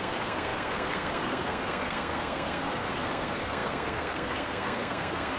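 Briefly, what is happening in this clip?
Steady rain sound: an even hiss with faint scattered ticks, unchanging throughout.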